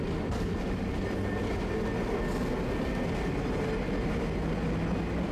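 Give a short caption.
Tosaden streetcar running, heard from inside the car.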